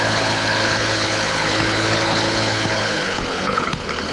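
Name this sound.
engine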